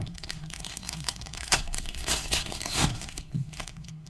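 Shiny plastic wrapper of a hockey card pack crinkling and crackling as it is opened and crumpled by hand, loudest in the middle and dying away near the end.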